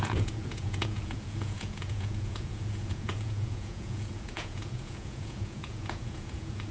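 Turntable stylus dropped onto a vinyl record with a sharp thump under half a second in, then the lead-in groove playing: scattered crackles and pops over a low steady hum.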